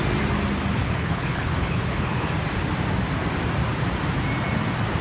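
Steady city road traffic: cars and motorbikes running along a busy street. A low engine drone fades out about a second in.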